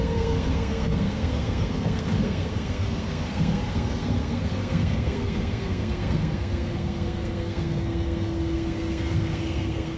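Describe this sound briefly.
Osaka Monorail 2000 series car heard from inside, running on its rubber tyres along the concrete track beam.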